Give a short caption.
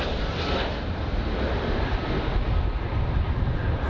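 Boeing 757-200's twin Rolls-Royce RB211 turbofans on a low landing approach.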